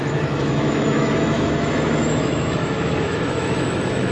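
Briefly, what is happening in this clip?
Truck engine pulling a load of chopped corn across the field, heard from the cab, working up through the gears: a high whine climbs with the revs and drops away at each of about four gear changes.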